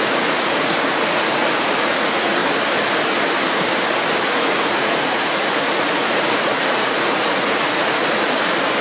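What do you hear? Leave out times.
Shallow, stony mountain stream rushing steadily over rocks and a small riffle.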